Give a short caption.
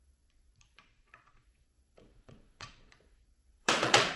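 Light metallic clicks and clinks of cam holders and bolts being handled on a 2007 Honda CBR1000RR's aluminium cylinder head.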